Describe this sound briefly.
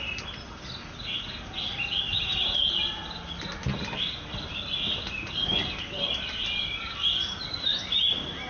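Many small birds chirping and twittering without pause, with a few soft knocks.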